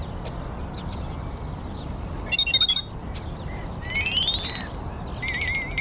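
Outdoor park ambience with birdsong: a steady background hiss, a short burst of rapid high chirping about two and a half seconds in, then a rising whistle and a warbling trill near the end.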